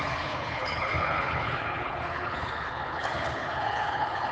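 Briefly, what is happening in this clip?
Voices of players and spectators in an echoing sports hall, with a few sharp knocks like a volleyball bouncing on the wooden floor.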